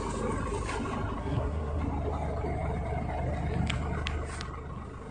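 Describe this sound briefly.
Scania truck's diesel engine idling steadily at low idle, heard from inside the cab.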